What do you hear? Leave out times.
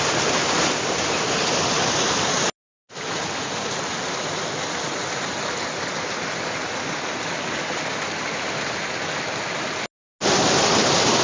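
Rushing water of a rocky forest stream pouring over a small cascade, a steady dense rush.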